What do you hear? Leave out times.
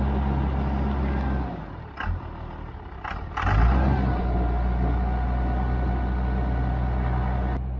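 Ram 2500's 5.9 L 12-valve Cummins inline-six diesel, long parked and only just brought to life, running steadily.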